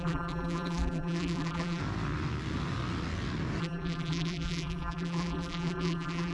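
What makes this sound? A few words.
dirt bike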